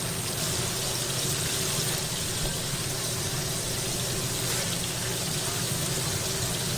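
A constant low mechanical hum over a steady hiss of oil sizzling in a deep fryer, with one dull knock about two and a half seconds in.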